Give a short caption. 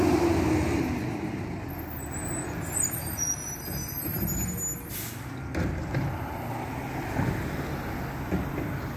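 Mack LEU garbage truck with a Heil front loader and Curotto Can arm stopping at a trash cart and emptying it.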